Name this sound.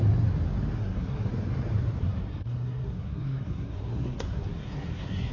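street traffic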